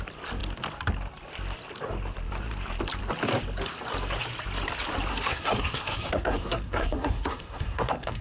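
Water splashing and sloshing around a flooded sea kayak as it is rolled over and back upright beneath a paddler in the water, with irregular splashes and knocks throughout.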